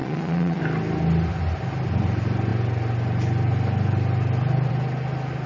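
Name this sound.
engine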